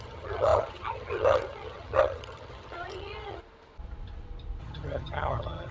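A dog barking, three short barks about one every three-quarters of a second, followed by a brief whine near three seconds in. About four seconds in the sound changes to the steady low rumble of a bus running, heard from inside it, with a voice.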